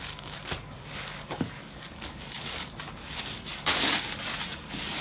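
Kanjivaram soft silk saree rustling and swishing as it is handled and unfolded, with a louder swish about four seconds in.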